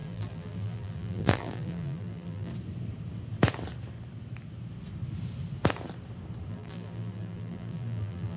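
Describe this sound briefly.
Black Cat "Desert At Night" firework cake firing shot after shot.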